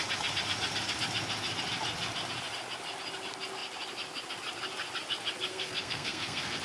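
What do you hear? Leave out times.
American Flyer S-gauge steam locomotives, a 293 Pacific and a 336 Northern, running on the layout track: a rapid, steady chuffing from their choo-choo smoke units over motor hum and wheels rolling on the rails.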